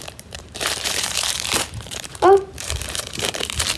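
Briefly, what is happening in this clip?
A small toy packet's wrapper crinkling and tearing as it is worked open by hand, with crackles throughout.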